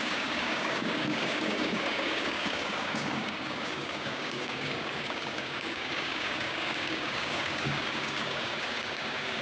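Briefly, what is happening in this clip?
Model railway trains running on the layout track: a steady hissing rattle of wheels rolling on the rails.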